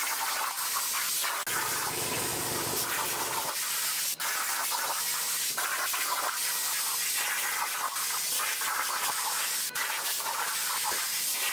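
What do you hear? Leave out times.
Torchmate CNC plasma cutter cutting steel plate, sped up: a continuous hiss from the plasma torch, broken by brief clicks and surges as cuts start and stop.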